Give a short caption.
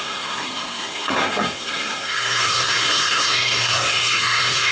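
Power saws cutting medium-density fiberboard (MDF). A circular saw run along a clamped straightedge spins up, cuts steadily and winds down with a falling pitch.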